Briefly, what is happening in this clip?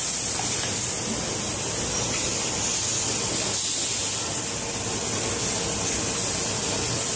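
Automatic bottle filling and foil sealing machine running: a steady hiss over a low hum.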